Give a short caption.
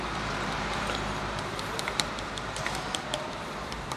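Steady road traffic noise.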